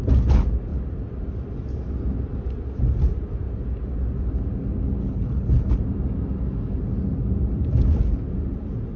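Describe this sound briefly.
Road and engine noise heard inside a moving car's cabin: a steady low rumble, with a few brief knocks.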